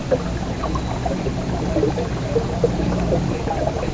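Water gurgling and lapping against the hull of a small boat on a fast-flowing river, with many small irregular splashes over a low steady hum.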